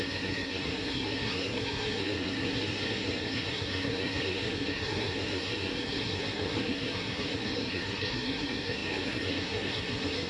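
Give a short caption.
Amtrak diesel locomotive standing still with its engine idling: a steady low drone with a constant hum that does not change.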